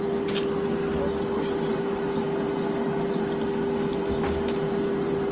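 A person chewing and biting into a roast chicken leg eaten by hand, with a few faint clicks, over a steady hum that is the loudest sound.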